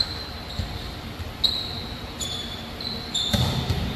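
Sneakers squeaking on a gym court floor in several short, high chirps, with a few dull thuds on the floor, the loudest near the end.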